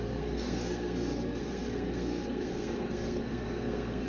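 Airbrush spraying paint onto a fishing lure in about six short bursts of hiss, quick passes a fraction of a second each, over a steady low hum from the spray booth.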